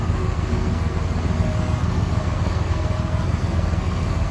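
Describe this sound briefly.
Sport-fishing boat's engines running steadily under way: a loud, low, even drone over the rush of the churning wake.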